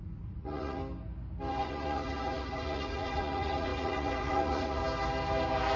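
Approaching diesel freight locomotive sounding its multi-tone air horn: a short blast about half a second in, then a long blast held until near the end, over the low rumble of the train.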